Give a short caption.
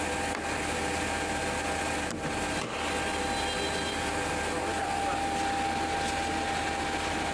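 Steady hum of running factory machinery, with several constant tones over a low drone, broken by a few sharp knocks.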